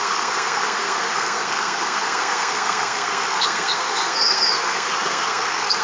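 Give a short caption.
Outdoor nature ambience.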